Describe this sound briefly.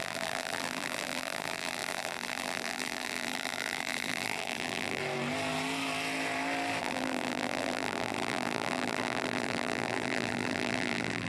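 Lifted mud-bog Ford Bronco's engine revving hard and held at high revs while it drives through deep mud.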